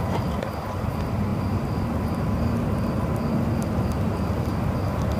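A night-singing insect chirping in a high, evenly repeating pulse over a low rumble, with a few faint clicks.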